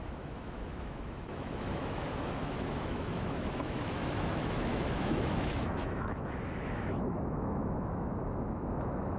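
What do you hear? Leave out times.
River whitewater rushing in a steady, loud wash of water noise, with wind and spray buffeting the microphone.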